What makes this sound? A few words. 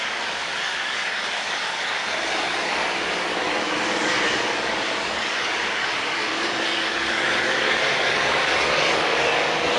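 engine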